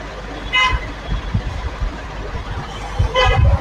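A distant vehicle horn sounding two short toots about two and a half seconds apart, the second a little longer, over a faint steady background hiss.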